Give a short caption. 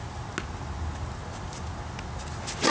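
Tennis ball struck by a racket on the serve.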